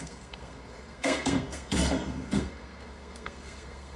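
Three sharp knocks and clatters about half a second apart, the middle one loudest, like hard objects being handled and set down.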